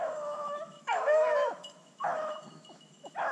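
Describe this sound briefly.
Hunting beagles baying.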